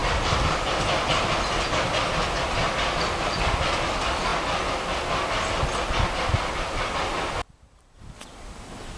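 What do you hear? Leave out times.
Narrow-gauge steam train pulling away.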